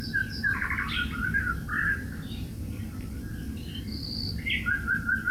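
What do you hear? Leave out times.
Small songbirds singing: scattered chirps and short phrases.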